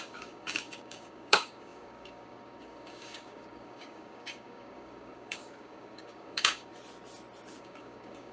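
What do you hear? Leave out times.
Plastic disc cases and their packaging being handled: a run of scattered sharp clicks and snaps, a few of them louder, as cases are opened, shut and moved about.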